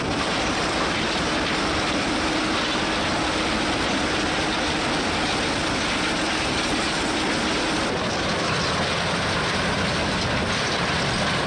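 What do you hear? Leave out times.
Gipokombi RC 130 mobile tracked crusher running and crushing broken concrete: a steady, loud noise of machinery and rubble.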